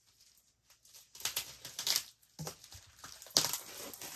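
Hardback book volumes being handled as one is pulled from the set: several short scratchy rustles and a soft knock, the loudest rustle about three and a half seconds in.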